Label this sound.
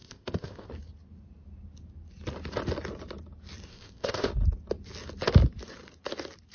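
plastic wrap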